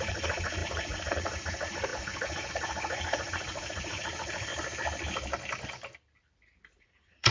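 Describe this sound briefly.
Singer 319K zigzag sewing machine running at speed, stitching a decorative embroidery pattern with a fast, even needle rhythm.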